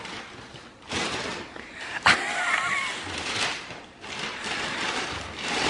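Wrapping paper being ripped and crumpled off a large gift box, in a series of tearing bursts with a sharp snap about two seconds in.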